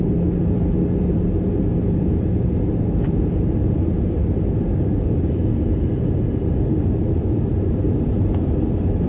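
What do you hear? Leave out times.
Steady cabin rumble of an Airbus A321-211 in descent, heard from a window seat over the wing: engine and airflow noise.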